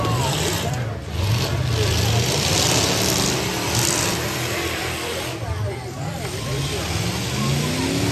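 Pickup truck engines revving and running unevenly as the derby trucks maneuver, one climbing in pitch near the end, with voices mixed in.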